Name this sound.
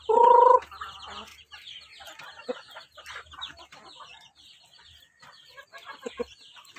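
chickens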